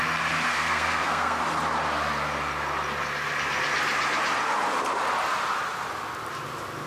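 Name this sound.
vehicle engine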